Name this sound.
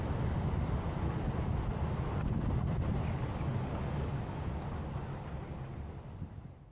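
wind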